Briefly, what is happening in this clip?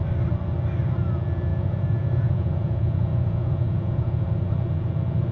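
Steady low rumble, with a few faint high chirps over it.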